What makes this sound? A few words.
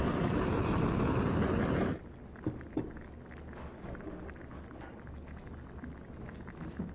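blowtorch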